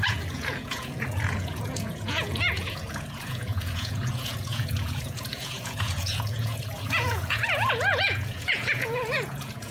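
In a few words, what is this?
dog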